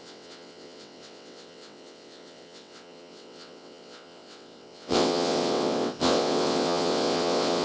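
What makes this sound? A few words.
balloon burner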